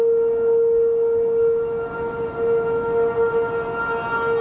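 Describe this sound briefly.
A.C.A. P-15 outdoor warning siren winding up.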